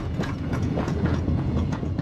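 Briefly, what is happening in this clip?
Freight train of container wagons rolling past at close range: a continuous rumble with rapid clickety-clack of wheels over rail joints.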